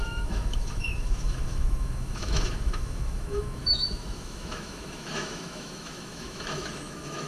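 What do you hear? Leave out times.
Natural-gas automated side-loader garbage truck working at the curb. Its engine and hydraulics run.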